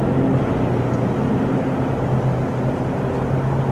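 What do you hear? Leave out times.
Lawnmower engine running at a steady speed, a low even drone.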